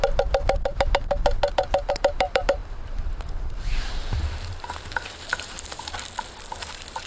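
Fast rhythmic metallic clinking in a metal mess tin, about seven strokes a second for roughly three seconds, like a spoon stirring. Then a campfire crackling softly, with food sizzling in a mess tin over the embers.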